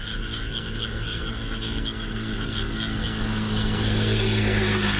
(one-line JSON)
{"title": "八德區霄裡路, Taoyuan City - Night farmland", "date": "2017-08-11 20:31:00", "description": "Rice Fields, Traffic sound, Frog sound", "latitude": "24.93", "longitude": "121.26", "altitude": "143", "timezone": "Asia/Taipei"}